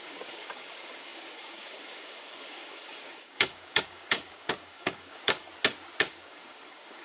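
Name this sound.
knocking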